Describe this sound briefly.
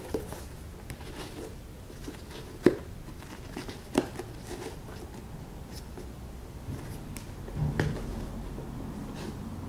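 Close-miked rustling and sliding of white flat shoelaces being threaded through the eyelets of a Nike Dunk High sneaker, with light ticks of the lace tips and hands on the leather upper.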